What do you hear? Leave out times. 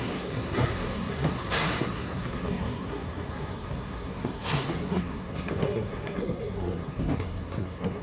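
Vintage passenger carriages of a steam train rolling slowly past, wheels clicking and knocking over the rail joints over a steady rumble, gradually fading as the train moves away.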